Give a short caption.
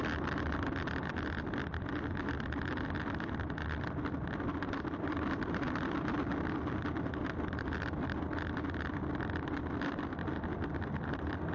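Street luge wheels rolling fast on asphalt with rushing wind, a steady loud rolling noise that doesn't let up.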